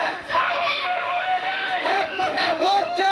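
A crowd of men chanting election campaign slogans together, many loud voices overlapping continuously.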